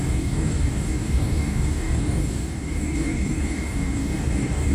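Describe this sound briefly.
Cabin noise of a Boeing 777-300ER on its landing rollout: a steady low rumble from the wheels on the runway and the GE90 engines, with a faint steady high whine.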